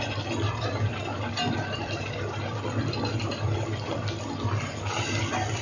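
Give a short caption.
Hot tomato-onion masala sizzling in a steel kadhai as drained boiled kidney beans are added, with a couple of light clicks.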